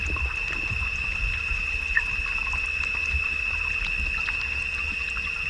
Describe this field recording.
Exploración del pantano realizada con hidrófonos. Un zumbido agudo que parece provenir de la maquinaria situada en caseta junto a la orilla es el sonido más omnipresente bajo la superficie.